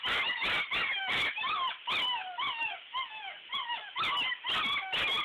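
Young puppies whining and yelping over one another in a nonstop stream of short, high-pitched cries that rise and fall in pitch, distressed at being bathed.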